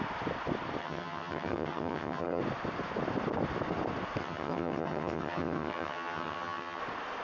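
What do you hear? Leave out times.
Steady outdoor background noise.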